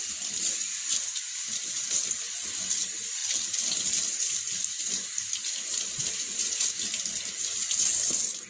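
Kitchen tap running steadily onto a bunch of moringa (malunggay) branches rinsed under the stream in a stainless steel sink, water splashing off the leaves. The flow stops near the end.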